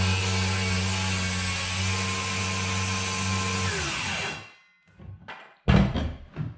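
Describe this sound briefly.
DeWalt FlexVolt 60V cordless circular saw cutting across pine subfloor boards.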